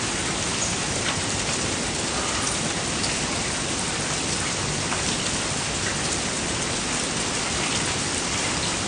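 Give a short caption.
Steady rain falling: an even hiss with scattered sharp taps of individual drops.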